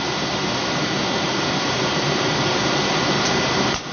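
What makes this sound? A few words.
air blower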